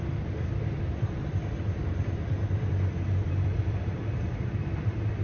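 Combine harvester running steadily while cutting corn and unloading grain through its auger on the go, heard from inside the cab as an even low drone.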